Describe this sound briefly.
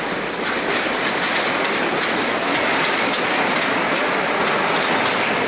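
A Class 47 diesel locomotive and its train passing.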